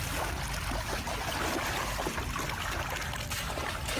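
Muddy water splashing and trickling as a round woven bamboo fishing basket (chhneang) is scooped through shallow water and lifted, with many small splashes and drips, and legs wading.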